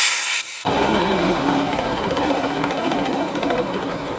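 Drill press running, its larger bit boring a hole through a white PVC pipe cap for the first second or so, a bright hissy cutting sound. After a brief dip the machine keeps running steadily, a lower, even mechanical hum.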